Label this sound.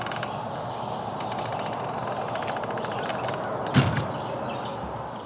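ambient noise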